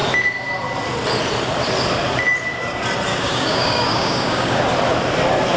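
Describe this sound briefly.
1/10-scale electric RC trucks racing on an indoor dirt track: a steady mix of motor whine and tyre noise.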